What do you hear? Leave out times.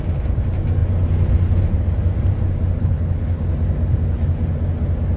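Steady low rumble of an Alexander Dennis Enviro400 MMC hybrid double-decker bus running, heard from inside the passenger saloon: drivetrain and road noise.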